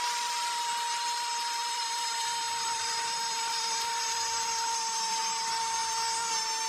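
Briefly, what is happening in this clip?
A Spanish-language football commentator's long held goal cry, one continuous shouted note that sinks slightly in pitch, over steady stadium crowd noise.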